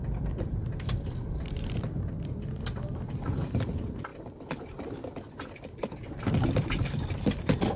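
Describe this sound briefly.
Car engine and tyre rumble heard from inside the cabin while driving: a steady low rumble with scattered light clicks and knocks.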